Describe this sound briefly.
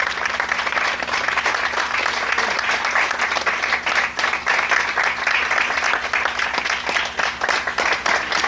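Theatre audience applauding steadily, many hands clapping at once in a dense, even patter.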